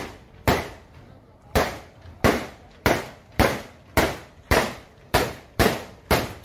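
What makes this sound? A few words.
track detonator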